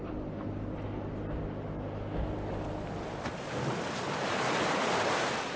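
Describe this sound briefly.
Ocean surf: a wave builds and breaks on the sand.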